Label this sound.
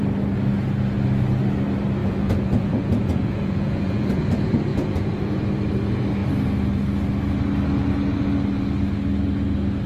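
dough machine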